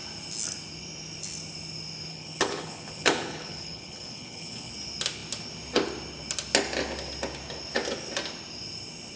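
Irregular metal clicks and clinks of hand wrenches working a stainless bolt and nut: the nut is turned while the bolt is held still, crushing a cast aluminium rivet nut into its hole.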